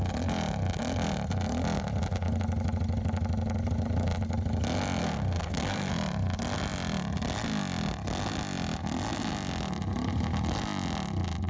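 Motorcycle with a CJDW six-sided aftermarket exhaust, revved again and again by blips of the throttle for about twelve seconds, then settling into a steady idle near the end.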